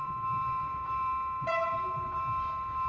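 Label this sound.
train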